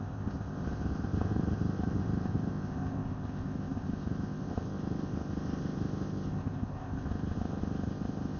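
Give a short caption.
Honda CB500X's parallel-twin engine running steadily as the motorcycle rides along.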